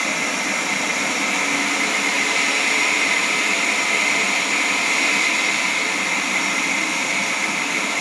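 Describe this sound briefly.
A large horizontal band sawmill running steadily, a continuous machine noise with a high whine over it.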